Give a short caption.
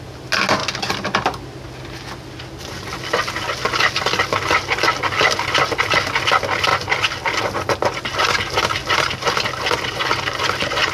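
A wire whisk beating a thick soap mixture in a plastic bowl, its wires ticking rapidly and unevenly against the bowl.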